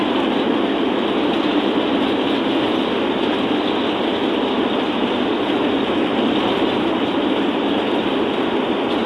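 Steady road and engine noise of a bus driving at speed, heard from inside the cab: an even rushing noise with no change in pitch.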